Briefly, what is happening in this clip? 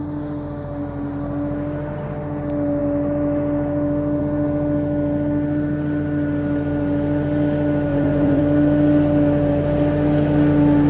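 Massey Ferguson 4292 Xtra's three-cylinder diesel engine running steadily under load, driving a Nogueira FTN 1000 G3 forage harvester as it cuts corn for silage. The steady hum grows gradually louder as the tractor comes closer.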